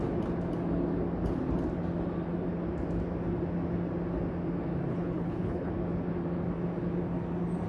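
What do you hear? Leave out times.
Inside a TTC Flexity Outlook streetcar: a steady low hum over a rumble, with scattered small clicks and rattles.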